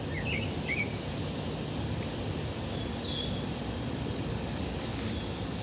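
Outdoor ambience: a steady low rumble, with a few short bird chirps about half a second in and a single falling bird call about three seconds in.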